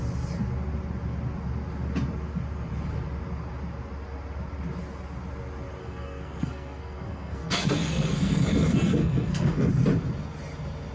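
Mizuma Railway electric train running, heard from inside at the front: a steady low rumble. From about seven to ten seconds in it grows louder, with rapid clattering.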